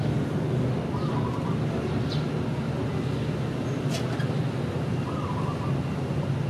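A bird's short call, repeated about every four seconds, over a steady low hum, with one sharp click about four seconds in.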